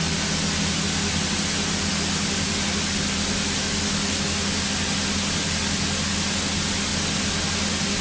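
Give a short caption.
Single-engine light aircraft's piston engine running at taxi power, a steady hum under a strong even hiss.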